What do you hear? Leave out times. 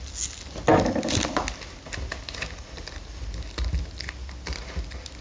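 Plastic shrink-wrap film being slit with a folding knife and peeled off a mediabook case.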